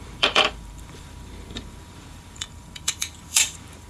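Small hard-plastic clicks and taps as a plastic RC wheel rim with its hub, screws and nuts is handled and turned in the hands: a few scattered clicks, the sharpest a little after three and a half seconds in.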